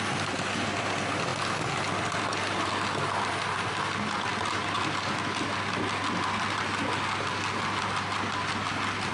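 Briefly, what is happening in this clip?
Märklin H0 model freight train running on metal M-track: a dense, steady clicking rattle of small wheels on the rails, with a steady low hum underneath.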